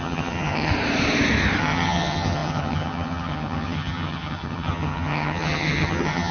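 Road traffic: two vehicles drive past one after the other, each sound swelling and then fading as it goes by.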